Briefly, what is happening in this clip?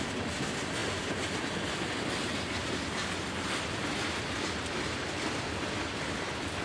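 Freight cars of a passing train rolling by at steady speed, wheels clicking over the rail joints over a continuous rumble.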